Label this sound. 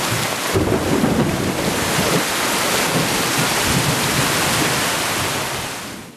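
rain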